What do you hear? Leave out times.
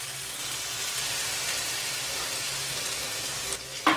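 Diced potatoes, peanuts and chillies sizzling in hot oil in a metal kadai, a steady frying hiss.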